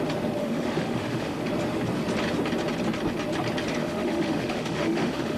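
Heritage train running along the track, heard from aboard through a window, with a steady running noise and scattered clicks of the wheels over the rail.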